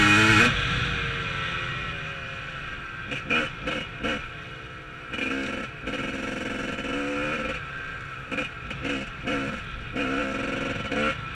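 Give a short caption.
Enduro motorcycle engine running while the bike is ridden over rough dirt, revving up and backing off again and again.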